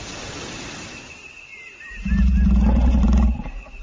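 A lion roaring once: a single deep, loud roar begins about two seconds in and lasts a little over a second.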